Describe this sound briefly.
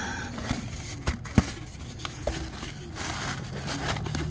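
Paper and plastic wrapping rustling and crinkling as a rolled diamond-painting canvas is unwrapped and unrolled by hand.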